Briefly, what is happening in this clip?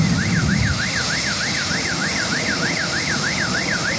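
Gas cylinders exploding in a burning crash wreck: four sharp bangs.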